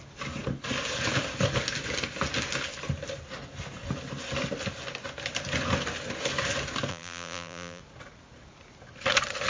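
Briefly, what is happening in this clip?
Cardboard shipping box being opened and handled: flaps and cardboard scraping and rustling irregularly.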